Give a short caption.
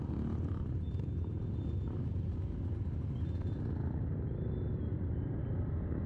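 Trail motorcycle riding along with its engine running steadily, a continuous low rumble with no pauses.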